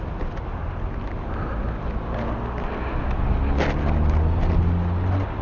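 A vehicle engine running at low revs, swelling louder for a couple of seconds past the middle, with a sharp click about three and a half seconds in.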